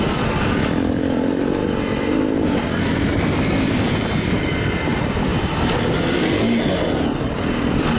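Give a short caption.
Small single-cylinder motorcycle engine running while the bike is ridden over an off-road trail, its note shifting up and down with the throttle.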